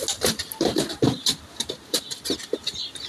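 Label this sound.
hooves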